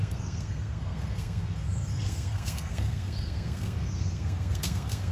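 Outdoor ambience: a steady low rumble with a few short, high chirps spread through it and a couple of sharp clicks.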